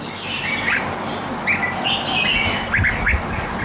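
Red-whiskered bulbuls chirping: short, high chirps scattered through, with a quick run of three about three seconds in and a few soft low bumps beneath.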